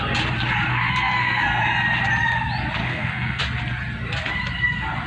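A rooster crowing, one long call starting about a second in, over a steady low hum and a few sharp clicks.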